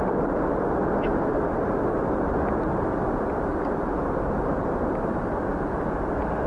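Steady, muffled low outdoor rumble with a few faint ticks scattered through it.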